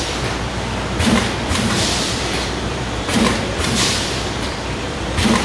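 Vertical form-fill-seal granule pouch packing machine running through its cycle, three cycles about two seconds apart: each a sharp clack followed by a short hiss, over a steady machine hum.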